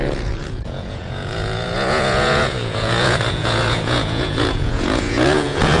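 Pit bike engine revving up and down on the throttle as it rides the dirt track, its pitch rising and falling repeatedly.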